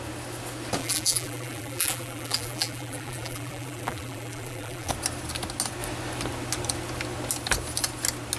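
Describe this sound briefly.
Small metal parts clicking and clinking on a transmission valve body as its pressure-regulator bracket and transducer are worked loose and lifted off by hand.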